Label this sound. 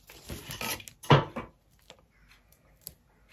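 packaging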